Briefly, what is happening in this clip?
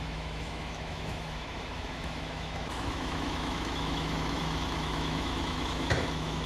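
Coach's diesel engine idling, a steady low hum.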